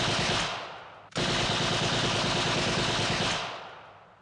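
Machine-gun fire in two long bursts of rapid shots: the first dies away about a second in, the second starts abruptly about a second later and runs for about two seconds before fading out.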